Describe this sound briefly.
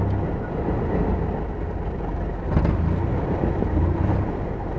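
A Van's RV-4's piston engine and propeller run at low taxi power, heard from inside the cockpit as a steady, gently pulsing low rumble.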